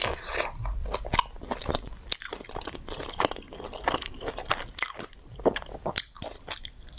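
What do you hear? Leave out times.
Close-miked eating sounds on a lavalier microphone: repeated biting and chewing of mouthfuls of food, with wet mouth noises and small crunches throughout.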